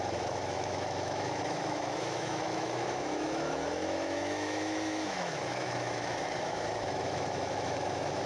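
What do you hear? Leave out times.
Kawasaki KLR650 single-cylinder dual-sport motorcycle engine running under way, heard over steady wind and road noise.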